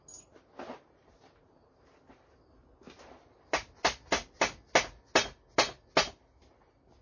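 A hammer striking metal at the end of a Model A front axle, where the leaf spring's shackle fits: about eight sharp, quick blows at roughly three a second, starting about three and a half seconds in, after a few light metal clicks.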